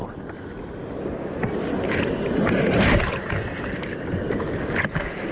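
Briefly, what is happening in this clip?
A kayak running river rapids: a steady rush of churning whitewater.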